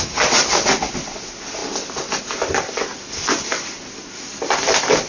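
A white velcro straitjacket rustling and crackling in bursts as it is pulled on over the arms and fastened at the back. The loudest bursts come near the start and again about four and a half seconds in.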